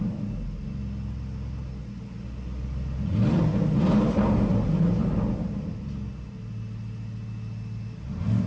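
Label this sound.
car engine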